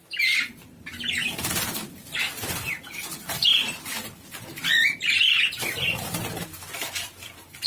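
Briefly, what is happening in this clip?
Budgerigars flapping their wings and chirping in short scattered calls as they are caught by hand in a small wire cage, with rustling and knocks of the cage throughout.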